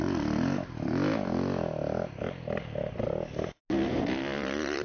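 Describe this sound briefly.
Dirt bike engine running loud, its pitch wavering up and down as it is revved.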